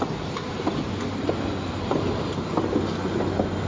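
Passenger coaches rolling past on jointed track, a steady rumble of steel wheels on rail with irregular clicks and knocks as the wheels cross the rail joints.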